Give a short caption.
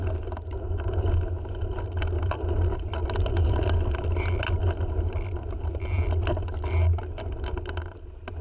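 Gusty wind buffeting the microphone and water rushing against the hull of a Tiwal 3 inflatable dinghy under sail: a steady low rumble broken by scattered sharp knocks.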